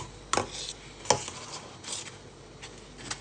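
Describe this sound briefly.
Hands rolling dumplings through breadcrumbs in a glass bowl: scattered light knocks and clicks against the glass.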